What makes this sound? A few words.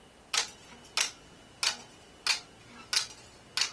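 clock escapement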